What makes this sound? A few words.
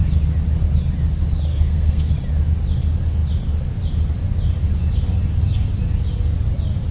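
bird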